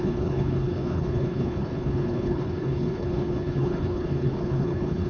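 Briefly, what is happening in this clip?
Motors of a Woodmizer MP360 four-sided planer starting one after another.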